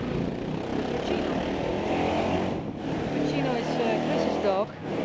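Steady outdoor street noise with a motor vehicle's engine running, and faint voices in the background.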